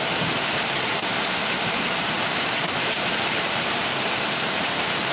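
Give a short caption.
Ribs deep-frying in hot oil in a stockpot: a steady sizzling hiss.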